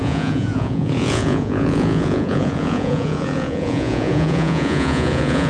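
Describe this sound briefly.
Several quad bike engines running hard and revving as they race on a dirt track, pitch rising and falling with the throttle.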